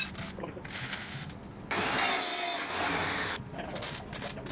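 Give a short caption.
Metal-shop work on a steel frame: a run of sharp clicks and clanks from metal tubing and tools.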